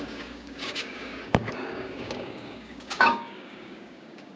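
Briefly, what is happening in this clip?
Water running and gurgling in a kitchen sink drain that is being cleared of a grease clog, with many sharp knocks and clatters from the plumbing work.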